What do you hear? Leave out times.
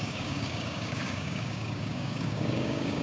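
A motor vehicle's engine running while under way, with road and wind noise.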